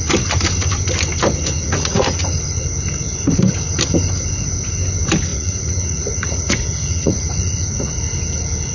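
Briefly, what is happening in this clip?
Water splashing with sharp knocks at irregular intervals as fish are scooped out of the water with a dip net, over a steady low hum and a thin high-pitched background tone.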